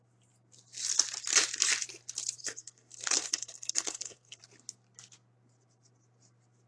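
A 2018-19 Upper Deck Series 1 hockey card pack's wrapper torn open and crinkled by hand, in two main bursts of tearing and crinkling about a second in and about three seconds in, trailing off into a few small ticks. A short tap comes at the very start.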